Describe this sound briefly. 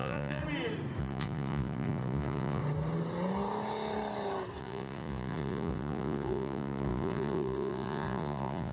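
Off-road Jeep engine revving hard and unevenly as it drives through a mud course, its pitch rising and falling repeatedly.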